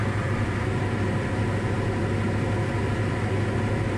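Diamond DA40 single-engine light aircraft's engine and propeller droning steadily in cruise, heard from inside the cockpit.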